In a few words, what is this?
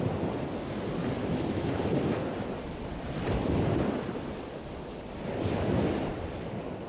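ocean waves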